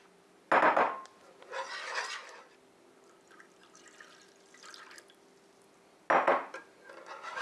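Warm milk being poured into a butter-and-flour roux in a nonstick pan and whisked in to make béchamel. Two short, sharp clattering splashes come about a second in and again near the end, with faint liquid sounds between.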